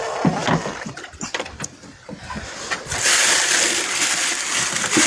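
A sharp knock about half a second in, then water splashing and sloshing over the last couple of seconds.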